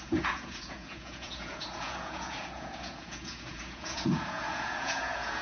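A few light clicks and one sharper knock, over a faint steady background noise that grows slightly louder in the second half.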